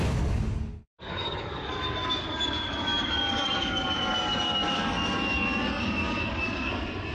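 Airplane engine noise: a short rush, a brief cut, then a steady roar with a whine that slowly falls in pitch, as an aircraft passes.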